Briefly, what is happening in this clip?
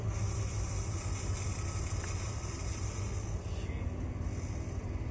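Steady low rumble of a sportfishing boat's engines running, with a hiss that comes and goes.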